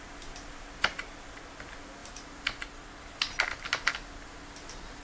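Computer keyboard keys clicking in scattered single presses and short pairs, about a dozen in all, as code is edited. A faint steady hum runs underneath.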